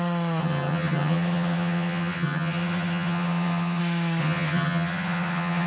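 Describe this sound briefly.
Stihl two-stroke chainsaw cutting through pond ice at high revs.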